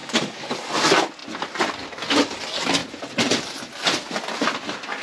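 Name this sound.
footsteps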